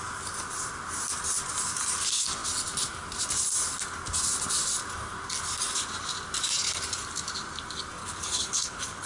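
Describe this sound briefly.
Origami paper being folded and creased by hand.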